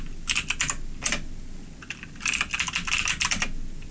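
Typing on a computer keyboard: a few scattered keystrokes in the first second and a half, then a quick run of keys lasting about a second.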